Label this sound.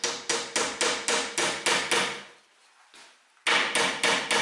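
woodworking tools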